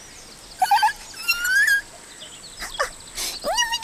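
Squeaky, chirping, wordless creature noises from a puppet character. They come in a few short calls about a second in, just before two seconds and around three seconds in, with pitch that slides up and down.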